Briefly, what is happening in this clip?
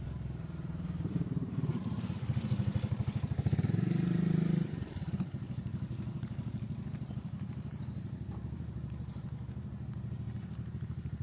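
Motor vehicle engine running close by in street traffic.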